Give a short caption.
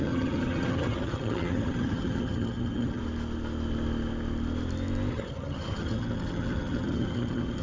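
Motorcycle engine pulling under load up a steep hill road, climbing easily.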